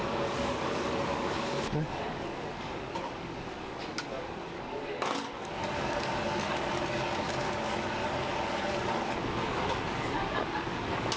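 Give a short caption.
Commercial kitchen ambience: a steady roar of ventilation and burners with background voices and scattered clicks of utensils. Fried chicken is being tossed by hand in sauce in a stainless-steel bowl.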